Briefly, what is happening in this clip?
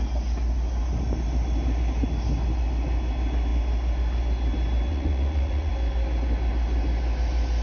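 Locomotives at a platform: a steady low rumble of diesel engine running.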